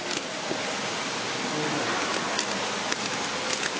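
A 3x3 puzzle cube faced with LEGO-style bricks being turned rapidly during a solve: a steady plastic clatter with many quick clicks as the layers snap round.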